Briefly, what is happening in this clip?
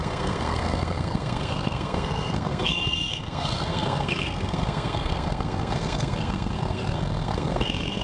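Heavy stop-and-go traffic of scooters, motorcycles and rickshaws: a steady rumble of small engines running at a crawl. Short horn toots sound now and then, several times over.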